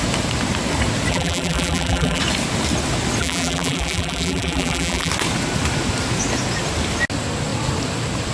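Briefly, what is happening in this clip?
Bare feet walking over dry leaves and twigs.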